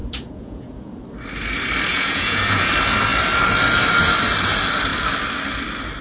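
Athearn GP40-2 HO-scale model locomotive with a Genesis drive running on track, its small motor and gears whirring. A single click comes shortly in, then the whir swells about a second in and fades away near the end. The owner puts most of the noise down to the body shell vibrating.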